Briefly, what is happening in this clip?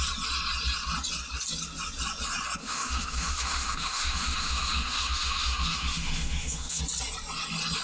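Fan brush bristles scrubbing and swishing across a wet oil-painted canvas in repeated blending strokes.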